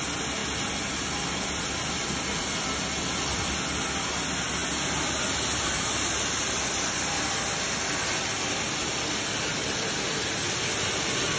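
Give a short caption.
Steady machinery noise of a running belt-conveyor line carrying beans: an even rushing hiss with no distinct beats or tones.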